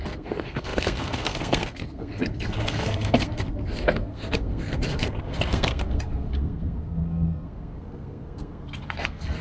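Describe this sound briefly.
Adhesive vinyl advertising sticker being peeled off a car's painted door panel: crackling, tearing and scraping in spells separated by short pauses, with a low hum coming and going underneath.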